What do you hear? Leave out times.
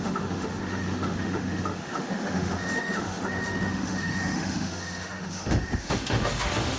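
Huina radio-controlled toy excavator running.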